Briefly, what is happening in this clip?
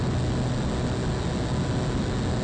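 RC SR22 trainer model plane in flight, its motor and propeller running loud and steady with a continuous drone and high whine, heard close up from a camera mounted on the airframe over a rush of air noise.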